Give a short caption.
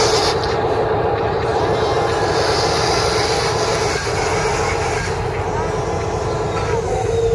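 Electric drive and arm motors of a Huina 583 radio-controlled wheel loader whining on and off as it moves, the whine rising and falling in pitch.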